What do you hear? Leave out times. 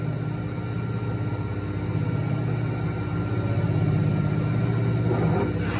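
Electric wood copy lathe running steadily with a low hum while a square wood blank spins between its centres.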